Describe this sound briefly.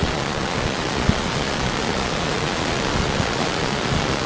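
River rapids rushing over rocks in a steady, even roar of white water.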